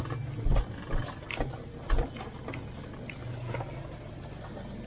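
Vehicle engine running low and steady while being driven off-road. Several heavy thumps and knocks come in the first couple of seconds as it bumps over rough ground, then it settles to a steadier run.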